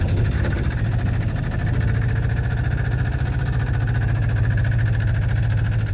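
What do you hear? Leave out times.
Small engine of a hedge trimmer running steadily.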